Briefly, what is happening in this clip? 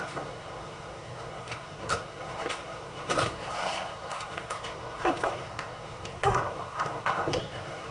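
Irregular small clicks and taps as a plastic 11-pin relay base and its wires are handled and a wire is connected to a screw terminal, about a dozen sharp clicks spread unevenly.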